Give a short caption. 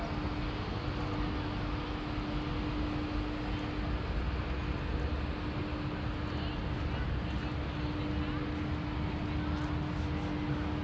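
Busy harbour-front street ambience: a steady low rumble with a constant droning hum underneath, and voices of passers-by.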